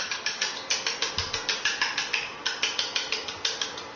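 Eggs being whisked by hand in a plastic bowl, the utensil clicking against the bowl about five or six times a second, with a short break midway, as the eggs are beaten for an omelette.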